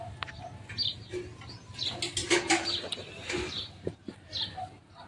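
Birds chirping: short calls repeated every half second or so. A few light clinks, steel utensils being handled, come in between.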